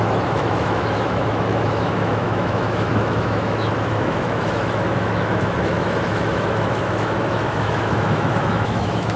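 Steady low engine drone from a passing container ship and its assisting tugboat, heard over a constant hiss.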